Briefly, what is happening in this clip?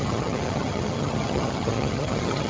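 Rushing water of a rocky mountain river, a steady wash of noise.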